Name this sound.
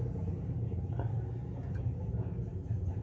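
animal call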